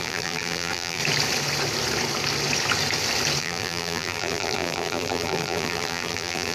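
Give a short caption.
Chicken karahi gravy bubbling and sizzling in the pan as it cooks down, a steady stream of small pops, with a faint low hum underneath.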